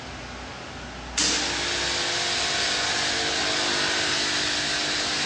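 Steady machine whirring and hissing with a few faint steady tones in it. About a second in it steps abruptly louder and brighter.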